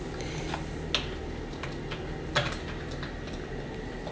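A few faint, scattered light clicks and taps, the clearest about a second in, over a low steady hum.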